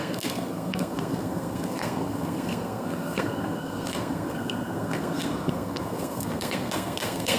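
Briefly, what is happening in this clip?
A tarot deck being shuffled by hand and cards laid out on a hard countertop: runs of quick, crisp card clicks in bursts, with short pauses between them.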